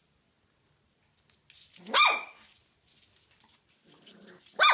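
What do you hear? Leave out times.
Puppies yapping in short, scattered bursts.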